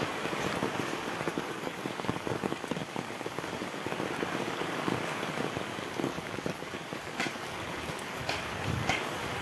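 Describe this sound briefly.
Heavy tropical rain falling steadily, with frequent sharp ticks of single large drops striking close by.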